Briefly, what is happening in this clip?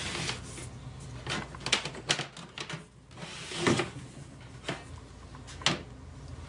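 Screwdriver backing out the side screws of a Sony CDP-CX350 CD player's case: irregular small clicks, taps and scrapes of the tool in the screw heads, with rubbing and handling noise close to the microphone.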